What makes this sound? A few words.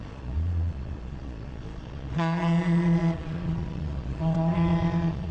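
boat horn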